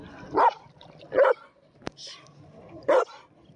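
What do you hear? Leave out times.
A dog barking.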